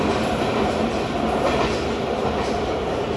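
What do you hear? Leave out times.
MARTA rapid-transit train pulling away from the station, a steady whine over the rumble of its wheels on the rails, fading as it recedes. A couple of faint clicks come from the wheels passing rail joints.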